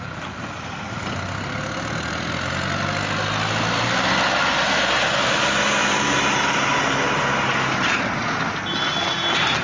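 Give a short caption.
Slow road traffic: engines of buses, trucks, a tractor and motorcycles running as they pass.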